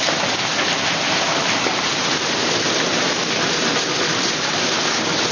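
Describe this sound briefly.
Hail mixed with heavy rain pelting the pavement and parked cars: a dense, steady hiss of countless small impacts.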